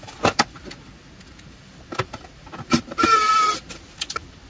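Clicks and knocks of a sheet-metal power-supply case being handled and fitted with screws, played back at four times speed. About three seconds in comes a short, high, steady whine from a small electric screwdriver driving a case screw.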